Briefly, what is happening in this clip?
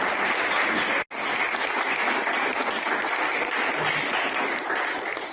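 Audience applauding steadily.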